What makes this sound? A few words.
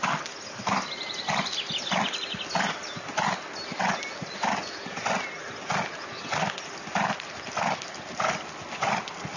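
horse hooves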